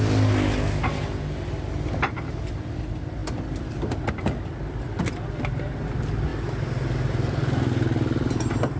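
A vehicle engine idling steadily, with a low hum that swells a little near the start and near the end. Scattered sharp clicks and knocks come from hands working on the scooter.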